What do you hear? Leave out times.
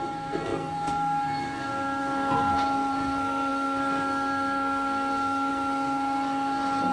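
Underfloor wheel lathe turning a steam locomotive's leading-axle wheels to re-profile flanges that had worn too sharp.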